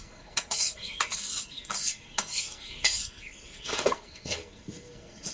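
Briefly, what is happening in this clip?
Metal spatula scraping and clinking against a metal karahi as cooked curry is emptied out of it.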